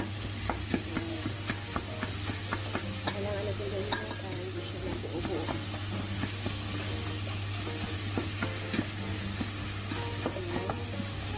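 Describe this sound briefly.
Ground beef, onion and garlic sizzling as they brown in a stainless steel pot, stirred and scraped with a wooden spoon that gives frequent light clicks against the pot. A steady low hum runs underneath.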